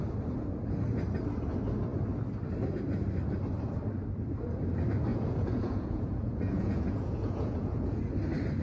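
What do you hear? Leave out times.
A freight train's cars rolling past on the rails, a steady loud rumble with light clatter from the wheels.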